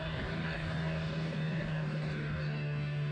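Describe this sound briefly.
Kawasaki Ninja motorcycle engine running steadily while riding, with wind rush on the microphone.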